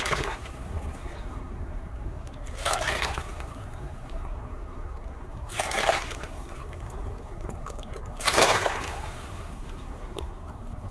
La Grande-Paroisse, France - Boat on the Seine river
Sound of the river flowing and a boat passing by on the Seine river.
28 December 2016, 09:10